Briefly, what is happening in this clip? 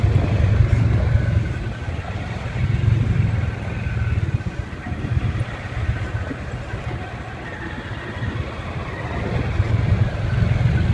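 Off-road vehicle's engine running at steady throttle while it rides a dirt trail.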